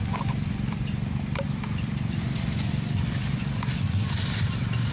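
Thin plastic sheet crinkling and rustling under the hands, starting about two seconds in, after a few light clicks and taps. A steady low hum sits beneath.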